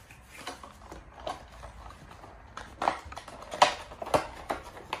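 Cardboard Funko Pop box and its clear plastic insert being handled as it is opened: a sharp click at the start, then scattered light taps and knocks.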